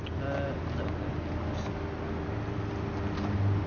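A steady low hum and rumble of background noise, with a brief snatch of a voice about half a second in.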